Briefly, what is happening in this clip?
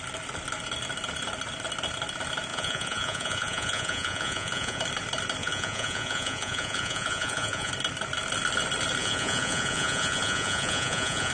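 Electric drill with a masonry bit boring through a ceramic toilet-tank lid to enlarge the hole: a steady motor whine with the bit grinding against the ceramic.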